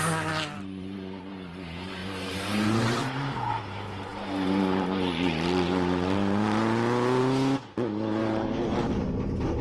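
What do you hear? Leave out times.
Rally car engines revving hard and falling back through gear changes as the cars brake and accelerate through tight bends, one car after another.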